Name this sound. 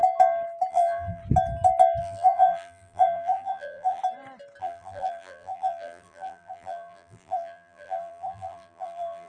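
camel bell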